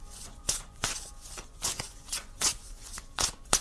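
A deck of tarot cards being shuffled by hand: an irregular run of card snaps and slaps, a few a second.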